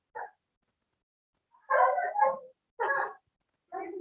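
Short calls from a pet animal, in three brief bursts; the longest comes about two seconds in.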